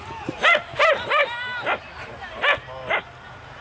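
A dog barking in short, sharp, high yaps, about five of them, with one longer drawn-out call among the first few.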